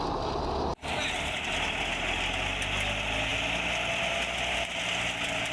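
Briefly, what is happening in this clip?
Wheat thresher driven by a tractor, running loudly with the tractor engine under load, a dense steady machine noise.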